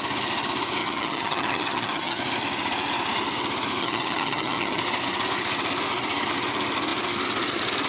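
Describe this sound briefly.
Small engine of a walk-behind power reaper running steadily under load as the machine cuts standing wheat.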